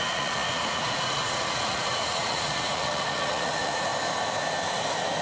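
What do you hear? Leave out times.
Pratt & Whitney JT8D turbofans of a Boeing 727 freighter running close by, a steady high whine over a dense rumble.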